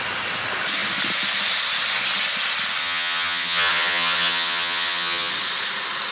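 Bottle gourd and potato pieces sizzling in hot mustard oil in a steel kadai as they are stirred. Nearly three and a half seconds in, water is poured into the hot pan and the hiss grows louder as it steams.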